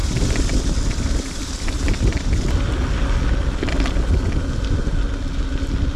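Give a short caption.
Wind buffeting the microphone, a loud low rumble that runs on steadily.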